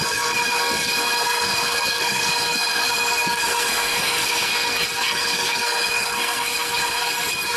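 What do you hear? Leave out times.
Wood lathe running with a steady motor whine while tool work on the spinning black walnut makes a rasping noise that comes and goes.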